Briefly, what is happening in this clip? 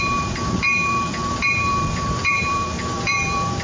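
Amtrak California passenger train pulling out.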